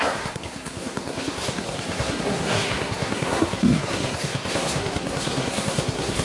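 Footsteps of a group of people jogging backwards on an indoor artificial-turf court: a dense, rapid, irregular patter of shoe strikes that builds slightly in loudness.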